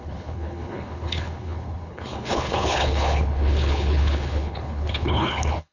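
A man chewing a mouthful of marinara meatball sandwich close to the microphone: soft, wet mouth sounds with a few small clicks. The sound cuts out abruptly just before the end.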